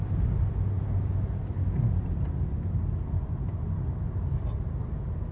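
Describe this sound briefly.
Steady low road and wind rumble inside a car's cabin at high motorway speed, with a constant drone underneath.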